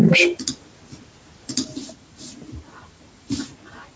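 A woman's voice for a moment at the start, then quiet room tone broken by a few soft, short clicks.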